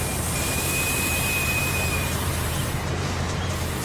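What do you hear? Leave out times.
Heavy diesel trucks idling in a queue with a steady low engine hum.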